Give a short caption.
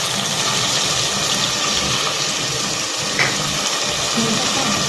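Onions sizzling as they fry in oil in a pan, on their way to golden brown.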